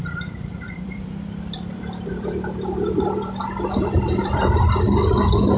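A vehicle on the move: a steady engine hum under low, rumbling wind buffeting on the microphone, which grows louder and choppier about four seconds in.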